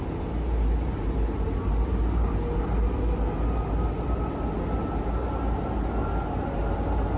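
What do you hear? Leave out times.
Cabin noise of a Calgary CTrain light-rail car under way: a steady low rumble of the wheels on the rails.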